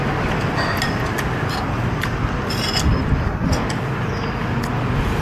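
Steady background noise of traffic and a busy eatery with a low hum, broken by several light clinks of tableware such as utensils against a ceramic bowl.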